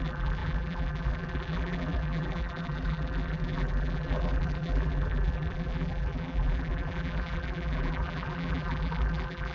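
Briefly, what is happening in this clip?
Hankyu 7000-series electric train running steadily between stations, heard from inside the train behind the driver's cab: a continuous rumble of wheels on rail and running gear, with a faint steady high whine over it.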